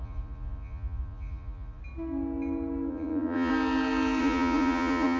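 Train horn sounding a long, steady chord for the grade crossing. It starts about two seconds in and grows louder near the end as the train approaches. Behind it a crossing bell dings steadily, about twice a second.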